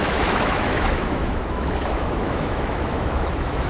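Steady rush of surf and wind at a sandy beach, with a low wind rumble underneath.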